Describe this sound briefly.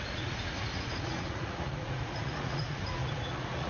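Honda Wave underbone motorcycle's single-cylinder four-stroke engine running steadily on a roller test lane.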